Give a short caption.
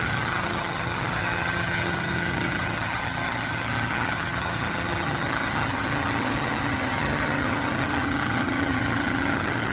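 Mikasa MVH-150 reversible plate compactor running, its engine and vibrating plate making a steady drone as it compacts loose soil and gravel.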